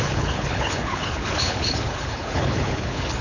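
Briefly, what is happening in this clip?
Intermodal freight train cars loaded with trailers rolling past at speed: a steady low rumble of wheels on rail with clicks over the rail joints.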